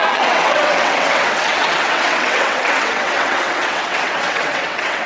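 Church congregation applauding in response to the sermon, the clapping slowly dying away over several seconds.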